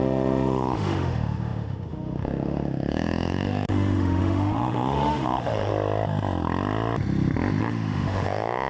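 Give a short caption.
Single-cylinder four-stroke sport quad engine running hard under load, revving up and dropping back again and again as the quad accelerates, shifts and slows for corners.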